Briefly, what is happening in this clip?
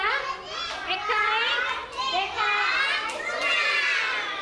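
Many young children chattering and calling out at once, their high voices overlapping without pause in a large hall.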